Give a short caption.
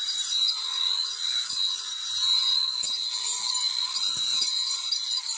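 DeWalt 20V brushless cordless 4-1/2-inch angle grinder with a 40-tooth saw blade running flat out while slashing through weeds and vines.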